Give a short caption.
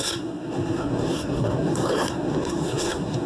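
Blue painter's tape being pulled off the roll in a few short rips and smoothed down by hand onto a wooden block, with small rustles and taps of handling between.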